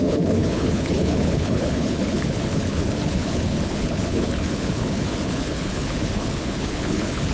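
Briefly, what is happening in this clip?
Steady rain.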